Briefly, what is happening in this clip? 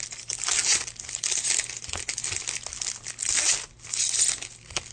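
Foil trading-card pack wrappers crinkling and tearing as packs are ripped open, with cards being shuffled and stacked, in irregular crackly rustles.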